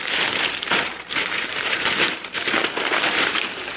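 Plastic shopping bag rustling and crinkling in irregular bursts as groceries are pulled out of it.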